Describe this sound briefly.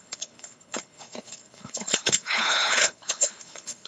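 A ballpoint pen jabbed into and dragged through a parcel's packaging to open it.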